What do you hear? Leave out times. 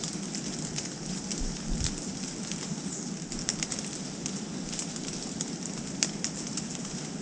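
Rain falling and dripping on the forest floor: a faint steady hiss with scattered sharp ticks of drops.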